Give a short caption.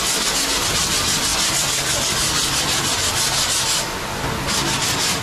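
Body filler on a car's rocker panel being sanded by hand.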